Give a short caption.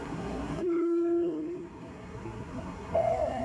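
Electric commuter train running over a single-track river bridge, heard from the driver's cab, with a steady wheel-and-rail rumble.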